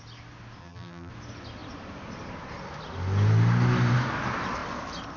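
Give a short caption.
A motor vehicle passing by.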